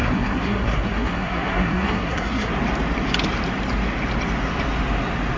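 Steady low rumble and hiss of a car heard from inside the cabin, with a few faint clicks.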